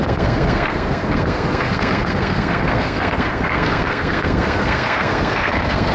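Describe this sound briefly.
Wind rushing over the microphone of a moving rider, a steady buffeting rush.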